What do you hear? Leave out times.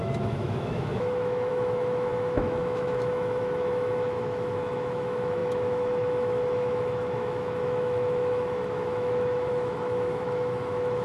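M1A1 Abrams tank's gas-turbine engine running.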